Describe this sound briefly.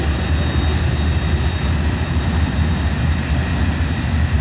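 A Hawker Hunter jet's Rolls-Royce Avon turbojet runs at taxi power as it rolls past: a steady high whine over a loud rushing roar. The pitch of the roar drops as the jet passes and moves away.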